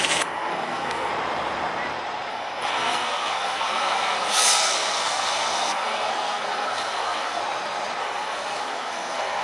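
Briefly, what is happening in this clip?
Outdoor vehicle engine and traffic noise across several cuts.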